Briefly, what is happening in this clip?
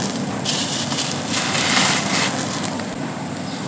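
Hands crushing and crumbling dry, gritty cement, with a continuous hiss of falling grit and powder and many crunches.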